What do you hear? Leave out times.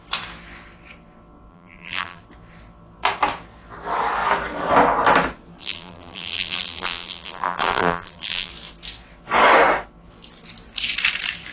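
Close-up rustling and crinkling of baking paper as sheets carrying shaped bread dough are slid and lifted over a wooden board, broken by a few sharp knocks.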